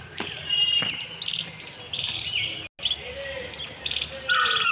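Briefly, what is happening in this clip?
Birds chirping.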